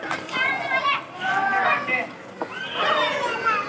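Children's voices calling and chattering, with several voices overlapping.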